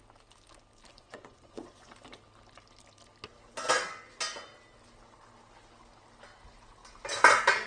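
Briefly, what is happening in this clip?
Wooden spoon stirring chicken in tomato sauce in a stainless-steel pan.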